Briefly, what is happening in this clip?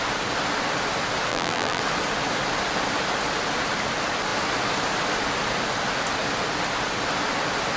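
Steady rain, an even, unbroken hiss.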